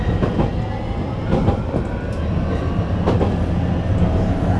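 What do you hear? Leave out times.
JR Kyushu 815 series electric train running along the track, heard from the driver's cab: steady rumble of the running gear with a motor whine and scattered clicks as the wheels pass over rail joints.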